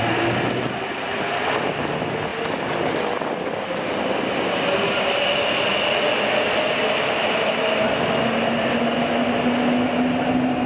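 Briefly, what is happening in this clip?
Translohr STE 6 rubber-tyred tram pulling away from an underground platform.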